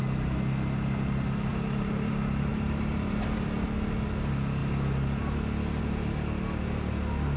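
Segway Snarler ATV engine running steadily under load while its front plow blade pushes a pile of heavy snow, the engine note lifting slightly near the end.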